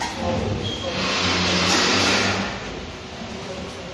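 Stainless-steel lid of a washing fastness tester being lifted open, with a scraping swish lasting about a second and a half, over a low background hum.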